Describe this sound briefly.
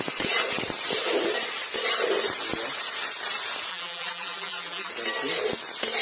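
Diced potatoes and soya chunks frying in oil in a metal kadai, with a steady sizzle and frequent clicks and scrapes of a metal spatula stirring against the pan.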